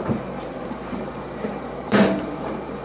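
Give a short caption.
Small clicks and taps of a kitchen faucet's valve being fitted back into the faucet body by hand.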